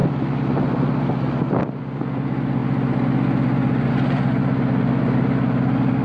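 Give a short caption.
Open-top buggy's engine running steadily while driving, with road and wind noise.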